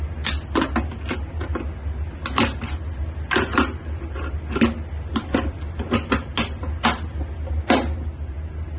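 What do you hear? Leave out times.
Irregular sharp plastic clicks and taps from a Joyoung Cony electric lunch box being handled, its lid and clip latches knocked and snapped, over a steady low hum.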